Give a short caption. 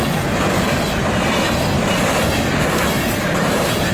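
Freight train's cars rolling past at steady speed, wheels clacking rhythmically over the rail joints beneath a continuous rumble.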